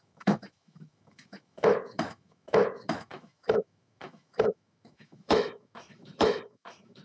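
A string of separate knocks and thuds as darts hit bristle dartboards and are pulled out, the two sharpest near the end.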